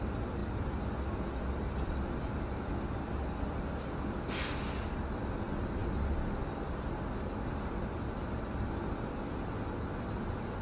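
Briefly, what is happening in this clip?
City transit bus running, heard from inside the passenger cabin as a steady low rumble.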